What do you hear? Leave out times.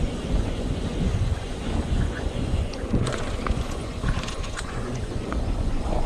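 Wind buffeting an action camera's microphone over the rumble of a mountain bike rolling fast along a dirt track.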